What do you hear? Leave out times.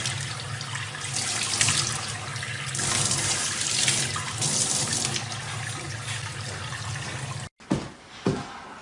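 Tap water running into a stainless steel sink, with uneven bursts of splashing as a young chimpanzee moves about under the stream.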